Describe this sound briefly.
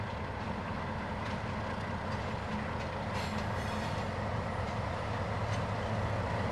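An ALCo RSD16 and an EMD GR12 diesel locomotive working in multiple approach and draw close, their engines making a steady low drone that grows steadily louder. Sharp clicks of wheels over rail joints come more and more often as the train nears.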